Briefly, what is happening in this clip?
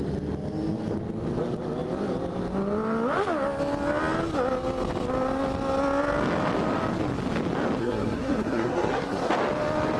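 Motorcycle engine running under way, heard from the rider's seat.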